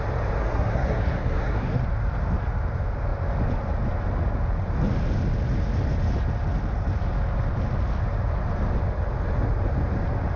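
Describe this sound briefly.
A car driving: steady engine and tyre rumble with wind noise.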